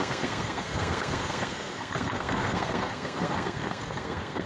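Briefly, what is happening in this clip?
Strong gusting wind buffeting the microphone.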